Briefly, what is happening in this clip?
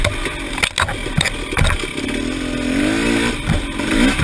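Dirt bike engine revving up and down as it rides a rough, overgrown trail, with frequent sharp knocks and scrapes from bumps and brush striking the bike.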